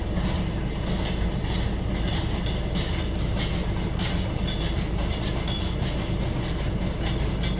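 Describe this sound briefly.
Freight train of flatcars rolling past on the rails, a steady loud rumble of wagons and wheels with intermittent high-pitched wheel squeal.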